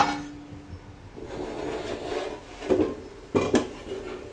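Steel pots and utensils clanking as they are handled and set down: a loud metal clank at the start that rings briefly, some scraping, then a few more clanks near the end.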